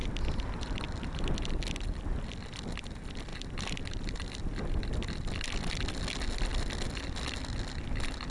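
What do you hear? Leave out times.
Riding noise from a camera mounted on a bicycle: low wind rumble and road noise, with frequent small clicks and rattles as the bike goes over the wet street.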